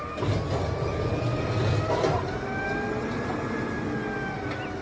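Automated side-loading garbage truck working its arm: steady diesel engine rumble with a hydraulic whine that slowly rises and falls in pitch as the arm grabs a trash cart and lifts it, with a few clunks about one and a half seconds in.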